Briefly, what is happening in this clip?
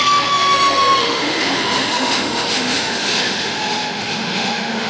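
Airbus A321neo jet with CFM LEAP-1A turbofans at take-off power, lifting off and climbing away.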